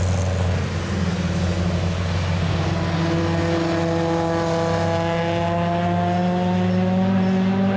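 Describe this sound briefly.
Modified Ford Fiesta Zetec S four-cylinder engine running hard on a race track, its note climbing slowly as the car accelerates. The sound is heard in two separate passes.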